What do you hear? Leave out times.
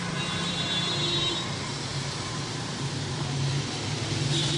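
Road traffic: vehicle engines running and passing.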